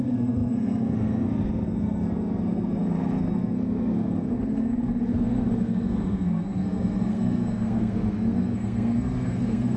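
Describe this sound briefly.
TBS Discovery Pro quadcopter's brushless motors and propellers buzzing loudly, heard from the camera on board. The pitch wavers up and down as the throttle changes in flight.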